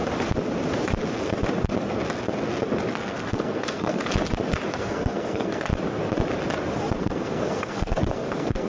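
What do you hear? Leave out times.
Correfoc fireworks: spark fountains going off together in a steady, dense rush of noise, punctuated all through by many sharp firecracker bangs.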